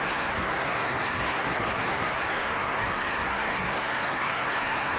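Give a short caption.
A brief hush.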